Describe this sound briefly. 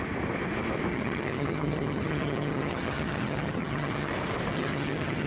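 Freefall wind blasting over a body-mounted camera's microphone: a steady, loud rumbling rush of air.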